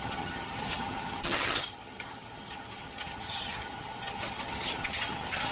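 Small handling noises at a workbench: scattered light clicks and clinks, with one short, loud scraping rustle about one and a half seconds in, over a faint steady hum.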